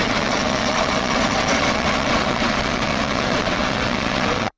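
Volvo truck's diesel engine running at low revs as the truck moves slowly. The sound cuts off abruptly near the end.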